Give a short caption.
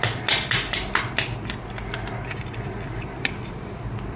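Small clear plastic eyeball candy capsule handled and snapped open: sharp plastic clicks and crackles.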